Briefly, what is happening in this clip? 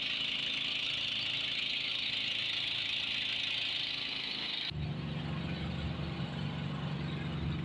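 A motor engine running steadily at a constant speed.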